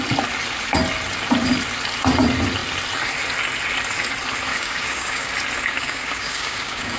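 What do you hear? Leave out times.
Steady sizzling hiss of a pot of braised pork hock simmering, broken by two dozen or so short clinks and knocks of a utensil against cookware.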